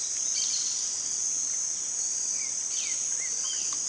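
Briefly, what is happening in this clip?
Steady high-pitched chorus of insects.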